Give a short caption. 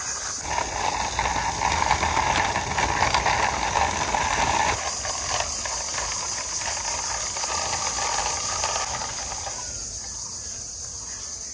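A steady high-pitched insect chorus.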